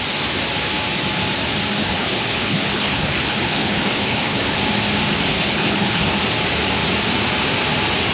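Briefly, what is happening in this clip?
Steady machine din of an electro-galvanized wire production line running, with many wires drawn over rollers and through the process tanks.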